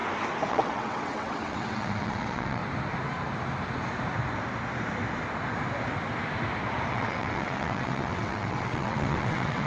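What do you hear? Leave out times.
Steady outdoor road-traffic noise, an even rushing hiss of distant vehicles.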